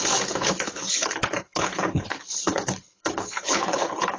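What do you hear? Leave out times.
Irregular rustling and clattering of small objects being handled and rummaged through close to the microphone, with a few sharp clicks.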